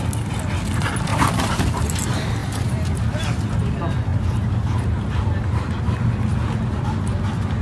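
A dachshund digging in loose dirt: its paws scratch and scrape the soil in many quick, irregular strokes, over a steady low rumble.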